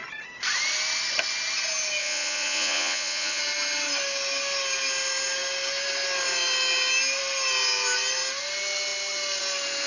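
Angle grinder with a cutting disc cutting through a metal threaded rod clamped in a vise. It starts about half a second in: a steady, slightly wavering whine over a dense hiss of grinding. The sound changes abruptly near the end.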